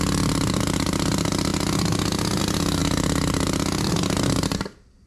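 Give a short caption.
Pneumatic sand rammer running, hammering rapidly as it packs molding sand into a wooden flask (the drag).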